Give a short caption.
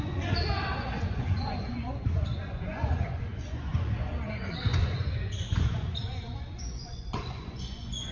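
A basketball bouncing on a hardwood gym floor during play, mixed with players' shouting voices, all echoing in a large gym.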